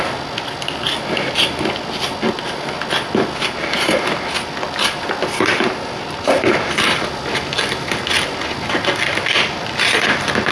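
Scissors snipping through a sneaker's upper in irregular cuts, several louder snips standing out, with rustling of the material as it is handled about half a second in.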